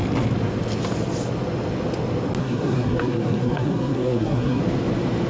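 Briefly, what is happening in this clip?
Steady road noise of a car driving on a wet, slushy highway: a low engine drone under tyre hiss.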